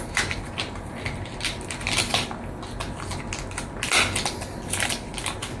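Plastic candy wrapping crinkling and crackling on and off as it is picked at, with one sharp click about three and a half seconds in.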